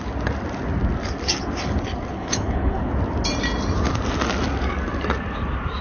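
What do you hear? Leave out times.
Metal tin of wet cat food being handled and pulled open: a sharp click, scattered clicks and a brief metallic scrape with ringing, over a steady low rumble.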